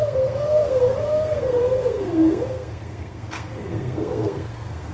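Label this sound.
humming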